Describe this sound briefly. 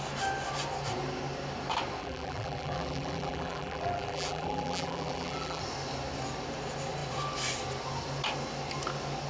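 Paintbrush rubbing across textured watercolour paper in short, soft strokes, with a few light clicks.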